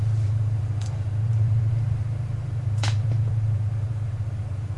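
A steady low hum with three sharp snaps or clicks, the loudest about halfway through, as a seat cover is worked into place during upholstery.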